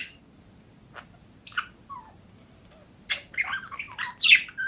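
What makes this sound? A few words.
budgerigar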